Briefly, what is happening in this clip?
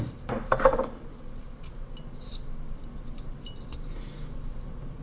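Handling noise at a woodcarving bench: about a dozen scattered knocks and clicks with light scratching and rubbing as a basswood blank and small tools are turned in the hands and set down on a wooden table.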